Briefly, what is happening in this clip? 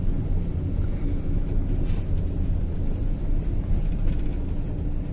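Bus engine and road noise heard from inside the cabin while under way: a steady low rumble.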